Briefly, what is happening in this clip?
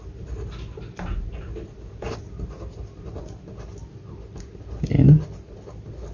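Pen writing on paper: faint, short scratching strokes of the pen tip.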